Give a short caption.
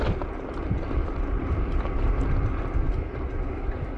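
Steady wind and road noise from riding a bicycle along a busy road, with traffic going by.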